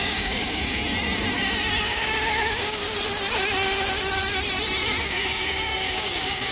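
Several radio-controlled model hydroplane race boats running flat out, their motors sounding together as a set of overlapping, wavering pitches over a hiss of spray.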